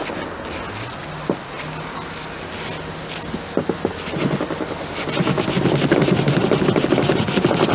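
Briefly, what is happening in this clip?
A cloth scrubbing hard over an aluminium bicycle brake caliper arm, buffing off dried aluminium polish in quick back-and-forth strokes.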